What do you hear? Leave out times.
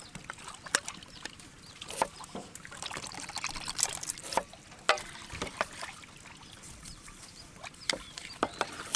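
Cooking sounds: liquid being stirred and poured, with many scattered clicks and clinks of utensils.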